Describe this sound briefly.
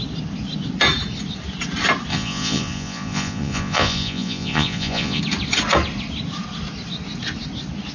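Scattered metallic clicks and clinks of hand tools and brake caliper parts being handled during a brake pad change, over a low steady background hum.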